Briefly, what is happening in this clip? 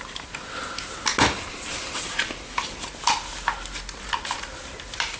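Handling noise from a KGP-9 submachine gun.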